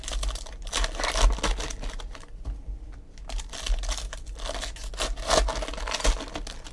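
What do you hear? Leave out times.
Foil wrappers of Panini Prizm basketball card packs crinkling and tearing as they are ripped open by hand, in bouts of crackling with short pauses between packs.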